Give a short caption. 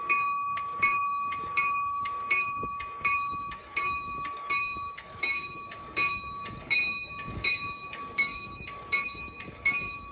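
Passenger train locomotive horn sounding two short blasts.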